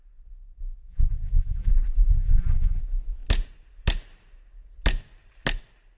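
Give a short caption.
Semi-automatic pistol fired in three double taps, six shots in all.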